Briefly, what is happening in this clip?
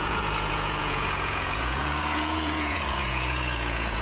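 Tractor diesel engines running flat out under heavy load as a Kubota MU5501 and a Mahindra tractor pull against each other in a tug-of-war. The engine note is loud and steady.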